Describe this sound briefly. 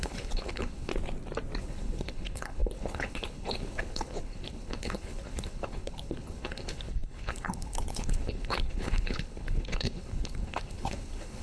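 Close-miked bite and chewing of a thick Tony's Chocolonely chocolate bar.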